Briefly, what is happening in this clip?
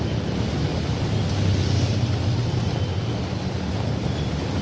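Steady rushing noise with a low hum underneath, without distinct events.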